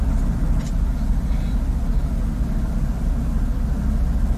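Strong wind buffeting the microphone: a loud, steady, fluttering rumble with no break.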